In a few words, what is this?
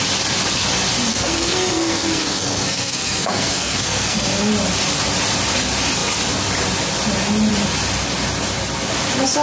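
frying pan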